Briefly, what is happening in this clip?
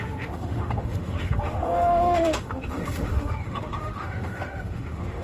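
A flock of backyard chickens clucking and calling while they feed.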